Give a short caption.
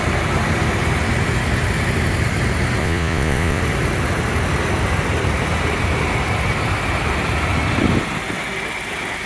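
Engines of classic farm tractors running as they drive past one after another at walking pace.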